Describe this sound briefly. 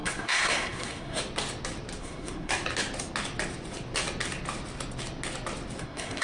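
A deck of playing cards shuffled by hand, a stream of light papery clicks.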